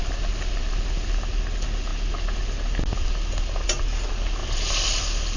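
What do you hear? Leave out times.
Egg-curry gravy bubbling at a boil in a steel kadai.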